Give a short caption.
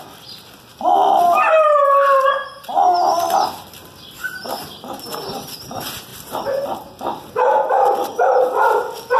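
Two Pit Monster puppies yipping and barking in bursts while they tug at a bag on a broom, with whiny calls that slide down in pitch.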